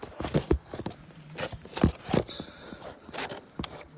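Handling noise on the recording device's microphone: irregular knocks and rubbing as it is picked up and moved about.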